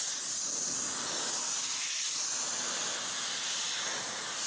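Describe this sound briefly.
Compressed-air blow gun hissing as it blows water off a wet-sanded primer-filler panel.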